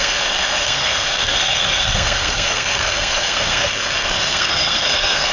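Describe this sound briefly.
Night-time animal calls, sped up fourfold.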